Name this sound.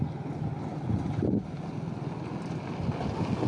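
wind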